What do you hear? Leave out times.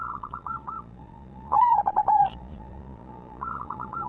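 Zebra dove (perkutut) cooing.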